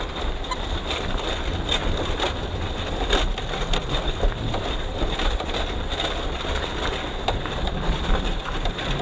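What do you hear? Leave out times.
Motorcycle riding over a rough dirt road: heavy wind buffeting on the microphone and a steady rumble, with many small knocks and crunches from the tyres on gravel.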